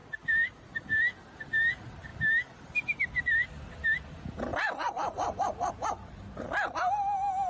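A man imitating a dog with his voice: a string of short, high, rising whimpering yelps about every half second, then a quick run of barks, then a long wavering howl near the end.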